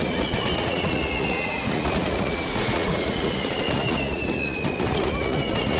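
Fireworks display: a rapid barrage of shells launching and bursting, with dense crackling and several long whistles falling slowly in pitch, one after another.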